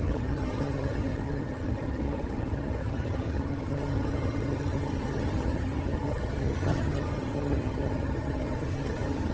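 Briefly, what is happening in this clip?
Excavator's diesel engine running steadily: a loud, even rumble with a constant pitched hum that wavers slightly a few times.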